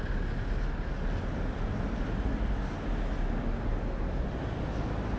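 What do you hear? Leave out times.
Road traffic passing: steady engine and tyre noise from cars.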